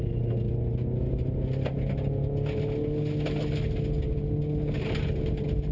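Subaru rally car's engine running hard at speed, heard from inside the cabin, its note rising slowly as it pulls. Gravel rattles and pings against the car throughout, with a sharp knock near the end.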